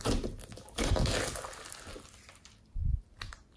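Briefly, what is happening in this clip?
Glossy slime mixed with beads and glitter being stretched, pressed and kneaded by hand.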